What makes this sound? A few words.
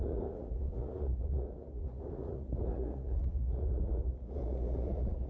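breathing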